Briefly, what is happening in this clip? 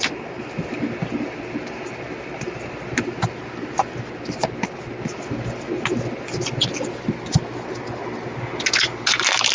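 Baseball cards being slid off a stack by gloved hands, with faint scattered clicks.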